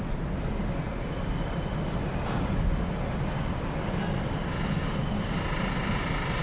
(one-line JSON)
{"title": "ferry Helsinki-Tallin, windy", "date": "2017-10-16 13:20:00", "description": "little storm overboard, 7 deck", "latitude": "59.79", "longitude": "24.84", "timezone": "Europe/Tallinn"}